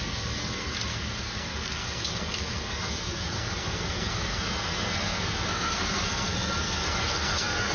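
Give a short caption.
BNSF diesel-electric locomotives at the head of a freight train running as they approach and pull alongside, a deep engine rumble growing steadily louder.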